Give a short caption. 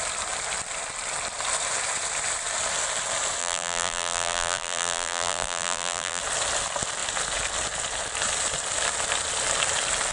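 Spice-coated whole bata fish frying in hot oil in a kadai: a steady sizzle full of fine crackling. The fish are laid into the oil one by one.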